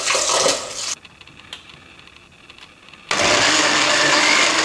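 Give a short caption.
Electric blender with a glass jar chopping apple and carrot chunks.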